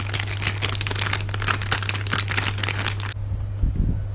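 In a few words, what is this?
plastic wrapper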